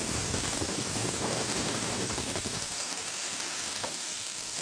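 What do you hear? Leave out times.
Soybean-processing machinery running with a loud, steady rushing noise that has no clear pitch, as soybeans are poured into it.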